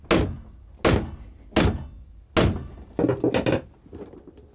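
Four sharp blows about three quarters of a second apart: a claw hammer striking a hammer-operated crimping tool, crimping a copper lug onto a battery cable.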